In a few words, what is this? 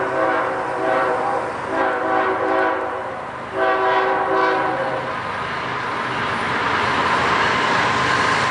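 train horn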